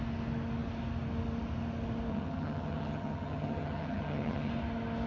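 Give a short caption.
Distant diesel freight locomotives running, a steady drone with a faint higher hum over an outdoor rumble.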